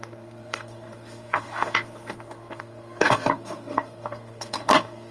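E-bike battery pack casing being fitted back together by hand: scattered clicks and knocks, with a cluster about three seconds in and the loudest knock near the end.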